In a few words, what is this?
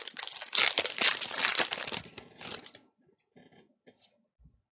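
booster pack wrapper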